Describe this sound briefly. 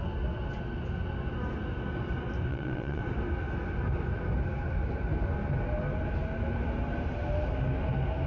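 E233 series 7000 subseries electric train.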